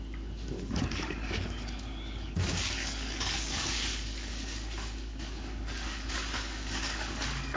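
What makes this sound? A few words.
bubble wrap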